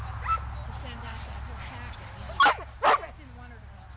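A dog barks twice, loud and sharp, about half a second apart near the end, barking at the helper during Schutzhund protection training.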